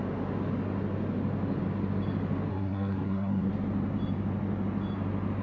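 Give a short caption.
Steady low hum and rumble of a gondola lift cabin in motion, heard from inside the cabin.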